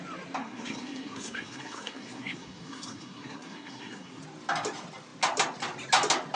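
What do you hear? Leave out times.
Scattered sharp metallic taps and clicks from handling and fitting stainless-steel sheet on a tricycle sidecar body, over a low hum.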